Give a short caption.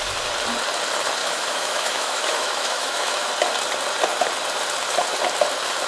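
Risotto rice sizzling in a hot non-stick pan.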